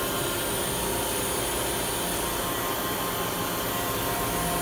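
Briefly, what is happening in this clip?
Steady hum of a powered-up Daewoo Puma 1500SY CNC turn-mill center idling.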